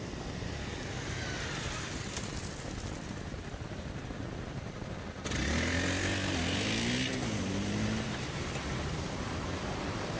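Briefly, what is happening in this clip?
Road traffic: cars driving across the level crossing and past on the road in a steady stream.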